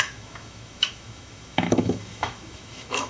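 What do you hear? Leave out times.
Irregular clicks and clinks of a small screwdriver and screws as a GTX 1060 graphics card is taken apart.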